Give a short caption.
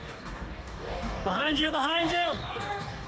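Basketball game sound on a hardwood gym court: the ball bouncing, with players and spectators calling out across the gym.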